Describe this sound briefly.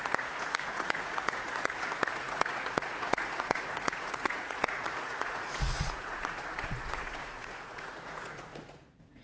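A roomful of people applauding.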